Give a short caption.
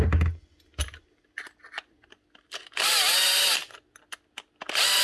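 Scattered knocks and clicks from handling tools and parts.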